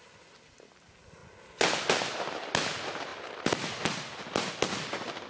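Firecrackers exploding: about eight sharp bangs in quick, uneven succession, starting about one and a half seconds in, after a short stretch of a fuse fizzing.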